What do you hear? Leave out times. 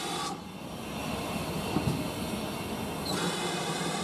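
GWR Manor class 4-6-0 steam locomotive 'Dinmore Manor' coming slowly alongside, with spaced clanks and knocks from its wheels and a brief squeal.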